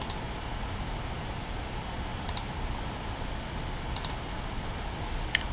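A few light clicks from working a computer, in small pairs spaced a couple of seconds apart, over a steady low hum.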